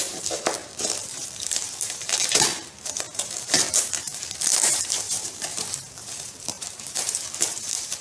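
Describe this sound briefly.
Plastic postal mailer bag being torn open and crinkled by hand, with its plastic wrapping pulled at: irregular crackling and ripping, with a few sharper rips.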